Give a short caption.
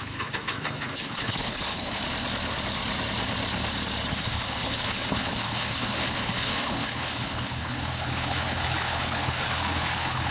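Close-up engine run of a Cessna 172N Skyhawk's four-cylinder Lycoming engine.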